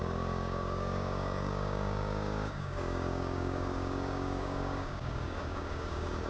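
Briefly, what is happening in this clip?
KTM RC 200's single-cylinder engine accelerating through the gears.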